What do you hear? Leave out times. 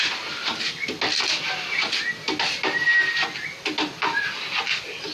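A hand-held sponge rubbing back and forth over a wooden cabinet top in short, irregular strokes, with birds chirping now and then.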